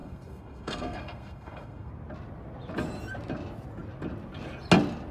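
Heavy steel brake drum and hub on a Mercedes-Benz truck's rear axle being worked off by hand: scattered metal clunks and scrapes, the loudest a sharp knock about four and a half seconds in.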